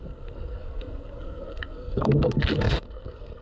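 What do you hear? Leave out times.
Underwater sound through a submerged camera: a muffled low rumble of moving water with scattered faint clicks.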